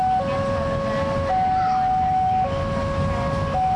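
Railroad level-crossing alarm sounding its two-tone warning, a lower and a higher tone taking turns about every second, over a low rumble.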